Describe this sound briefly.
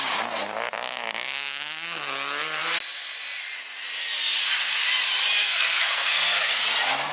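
Rally car engines revving hard as several cars pass one after another, the pitch repeatedly climbing and dropping as the drivers accelerate, lift and change gear, over a steady hiss of tyres on the snowy road.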